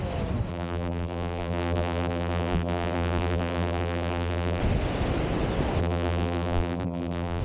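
Surf breaking on a sandy beach in a steady wash, with wind rumbling on the microphone.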